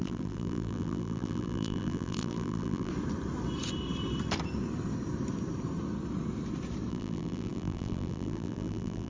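Steady low rumble of street background noise, with a few sharp clinks of steel utensils against steel pots, the loudest about four and a half seconds in.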